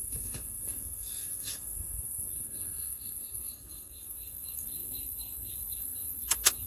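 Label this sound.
bird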